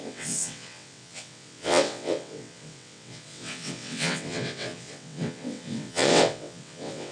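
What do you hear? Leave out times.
Plastic paint bottles being handled and set down on a desk.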